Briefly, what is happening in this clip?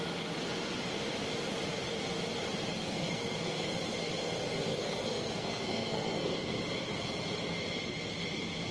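Fighter jet engines at low taxi power, an F-35 among them: a steady high-pitched whine over a broad roar that holds at one level.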